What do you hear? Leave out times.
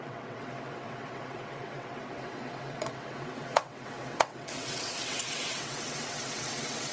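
Butter and shrimp sizzling in a frying pan, with a couple of sharp utensil knocks against the pan.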